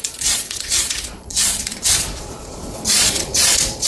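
Aerosol can of surfacer spraying in short hissing bursts, about seven in four seconds, the last two longer and louder.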